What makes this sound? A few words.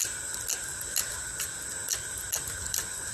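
knife scraping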